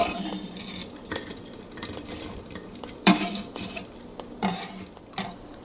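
Metal kitchen utensils scraping and knocking against a stainless steel pot and a stoneware bean crock. About five separate knocks, each with a short ring, come between quieter scraping.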